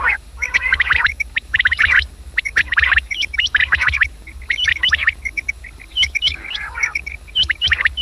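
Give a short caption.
Common quail calls played from a lure recording used to draw in wild quail for trapping: many short, sharp calls in fast clusters, with hardly a pause, over a steady low hum.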